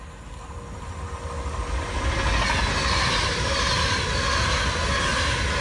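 Avanti West Coast Class 390 Pendolino electric train passing at speed close by. The rail and wheel noise builds over the first two and a half seconds into a steady loud rush of wheels and air as the carriages go past.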